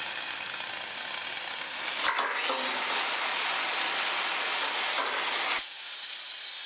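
Oxy-fuel cutting torch on a motorized track carriage hissing and sizzling as its cutting jet burns through a steel I-beam. A click comes about two seconds in, after which the hiss gets louder. Near six seconds the lower part of the sound cuts off abruptly, leaving a thinner, high hiss.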